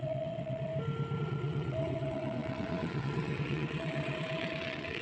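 Level-crossing warning alarm sounding its two-tone signal, switching between a higher and a lower note about once a second, over the low rumble of a diesel freight train passing. From about four seconds in, the rushing clatter of the freight wagons rolling over the rails builds up.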